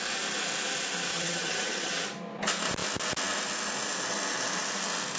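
Eastwood MIG 175 welder arc sizzling steadily as a bead is run on 1-inch square steel tube with C25 shielding gas. It cuts out for a moment a little over one and a half seconds in, then restarts with a few sharp pops before sizzling on.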